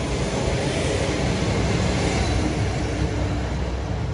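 Low outdoor rumble that swells from about a second in and eases toward the end.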